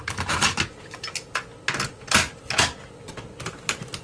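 Irregular plastic clicks and clacks from pressing a portable cassette player's buttons and handling a cassette tape as it is set into a Sony Walkman's deck. The two loudest clacks come about half a second apart, a little past the middle.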